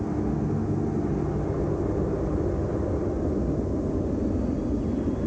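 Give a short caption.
A loud, steady low rumble with no tune.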